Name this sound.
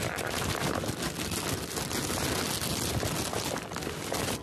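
plastic bag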